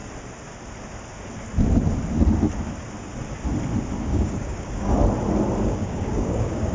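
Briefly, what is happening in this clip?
Steady rain falling during a thunderstorm.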